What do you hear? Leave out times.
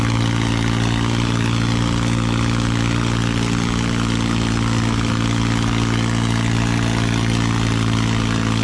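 Massey Ferguson 9500 tractor's diesel engine running at a steady speed under heavy load as it drags two 8x8 disc harrows through ploughed soil.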